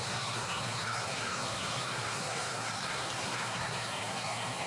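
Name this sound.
wild turkey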